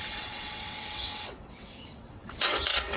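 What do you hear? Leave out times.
Motorcycle that will not start on a weak battery.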